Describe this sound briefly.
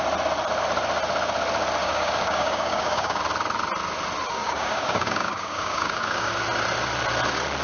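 Small single-cylinder gasoline engine of a homemade jet boat running loud, driving the jet pump through its new chain-and-sprocket gearing.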